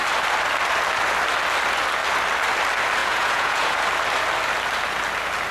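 Crowd applause, steady and then slowly fading out toward the end.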